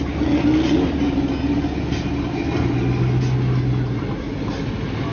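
Car engines rumbling at low speed, a steady low drone with a held hum; a deeper hum joins about two and a half seconds in and drops away over a second later.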